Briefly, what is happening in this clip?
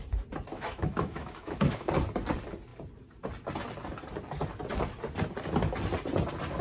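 Kittens' paws thumping and scrabbling on the fabric floor and walls of a pop-up playpen as they hop and pounce. The soft knocks and rustles come irregularly.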